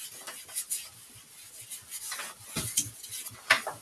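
Dry-erase marker drawing on a whiteboard: a handful of faint, short strokes, the clearest ones about two and a half to four seconds in.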